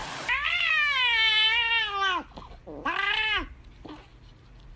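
Cat meowing twice: a long drawn-out meow of nearly two seconds that drops in pitch at the end, then a shorter one about three seconds in. Water splashes briefly at the very start.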